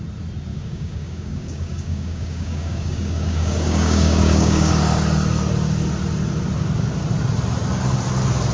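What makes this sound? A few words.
vehicle engine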